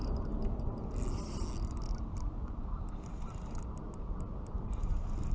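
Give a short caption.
Close handling noise while a hooked trout is played on a spinning reel.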